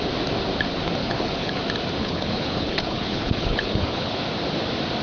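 A brook in flood, a torrent of muddy floodwater rushing steadily, with a short low knock about three seconds in.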